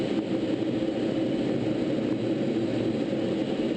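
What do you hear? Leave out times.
Steady in-flight drone of a T-38 Talon jet trainer, heard from on board: its twin J85 turbojets and the airflow over the airframe.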